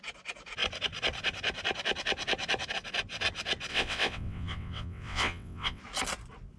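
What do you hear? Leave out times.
Hand tools working wood: scattered sharp knocks.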